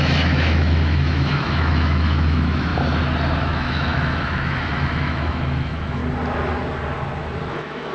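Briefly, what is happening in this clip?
The four Rolls-Royce Dart turboprop engines of a Vickers Viscount taking off and climbing away.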